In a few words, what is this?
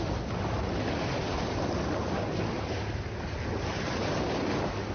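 ocean waves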